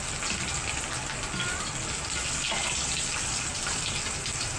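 Freshly rinsed dried danggit (rabbitfish) frying in hot oil in a pan: a steady sizzle with scattered crackles.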